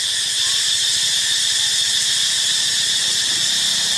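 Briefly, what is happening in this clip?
Steady high-pitched drone of a forest insect chorus, holding several shrill tones without a break.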